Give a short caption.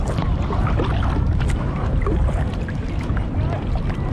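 Kayak paddle strokes: the blades splash into the water and drip, heard as scattered short splashes and drips. Under them runs an uneven low rumble of wind on the microphone.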